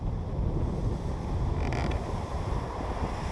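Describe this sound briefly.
Wind buffeting the microphone and water rushing against a moving bass boat.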